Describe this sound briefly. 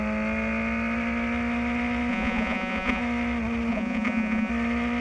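Sport motorcycle engine running hard at high revs, heard from a camera mounted on the bike.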